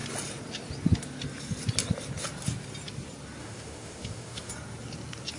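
A large knife scraping and flicking the skin off a small piece of ginger, heard as irregular small scrapes and clicks, with a few dull knocks in the first half.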